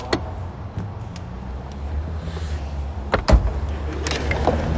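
Belongings being gathered and handled inside a car: faint rustling and a few small clicks, then one sharp click or knock a little after halfway, all over a low steady hum.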